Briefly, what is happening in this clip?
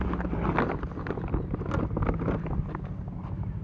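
The aerial work platform's engine runs with a steady low hum.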